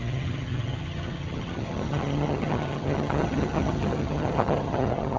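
2015 Ford Ranger's 2.2-litre turbo-diesel engine running at low revs as the pickup crawls over a rocky dirt track, with tyres crunching on gravel and stones that grow louder from about two seconds in. The sound drops away abruptly near the end.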